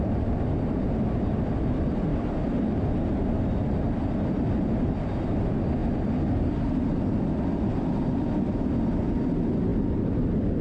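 Steady, loud drone of a C-130J Super Hercules's turboprop engines and propellers, mixed with wind rushing past the open rear cargo ramp, heard from inside the cargo hold in flight.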